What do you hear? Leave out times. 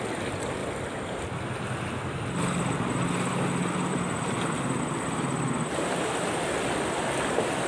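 Fast-flowing, flood-swollen river water rushing steadily.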